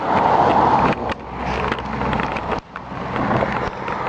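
Wind rushing over the microphone of a handheld camera on a moving bicycle, rising and falling, with short dips about a second in and near three seconds. Bumps and rustles of the camera being handled run through it.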